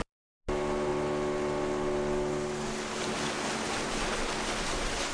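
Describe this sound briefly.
Small aluminium boat's outboard motor running at speed, with water spray rushing and splashing along the hull and wind on the microphone.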